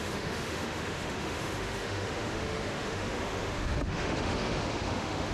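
Steady rush of flowing spring-stream water, with a single short knock about three and a half seconds in.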